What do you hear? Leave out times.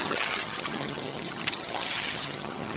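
Steady wind and calm sea water lapping, with a couple of short light knocks.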